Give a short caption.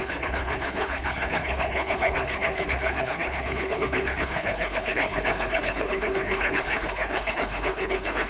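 Buns deep-frying in hot oil: a steady, dense sizzling and crackling of oil bubbling around the dough.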